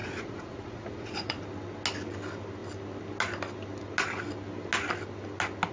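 A spoon stirring a wet mixture in a bowl, clinking against the bowl about six times at uneven intervals of roughly a second in the second half, over a faint steady low hum.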